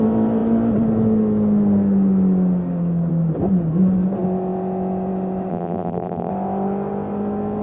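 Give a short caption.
Suzuki Hayabusa inline-four motorcycle engine in an MK Indy kit car, heard onboard with its intake and exhaust, pulling and easing off on the road. The engine note rises and falls several times, with a few short sharp drops in revs between pulls.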